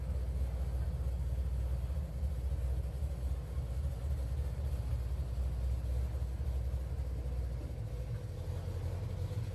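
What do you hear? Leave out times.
A car engine running steadily with a deep, low rumble, its low note shifting a couple of times along the way.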